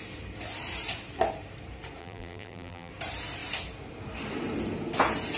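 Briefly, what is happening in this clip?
Plastic wire connectors on an electric scooter's controller wiring being pulled apart by hand: a series of short rustles and scrapes of plugs and wires, with a few sharp clicks.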